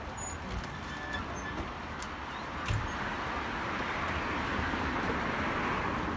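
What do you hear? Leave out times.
Heritage double-decker tram running close by: a steady low rumble.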